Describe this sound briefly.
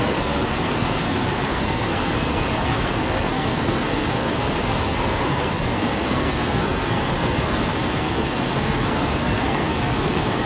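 Steady rush of water pouring over a low stone weir into a shallow pool: an even, unbroken hiss.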